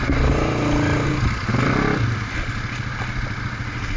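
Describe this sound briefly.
ATV engine, a Honda TRX500 Foreman, revving in repeated surges as it pushes through standing water.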